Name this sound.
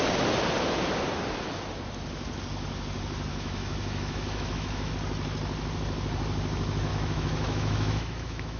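buggy engine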